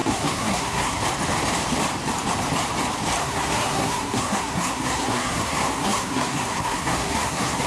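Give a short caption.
A long train of Eas open freight wagons rolling past: a steady rumble with the clatter of steel wheels on the rails.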